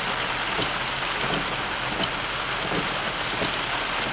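Heavy rain falling on a car, heard from inside the cabin: a steady patter of drops on the windshield and body.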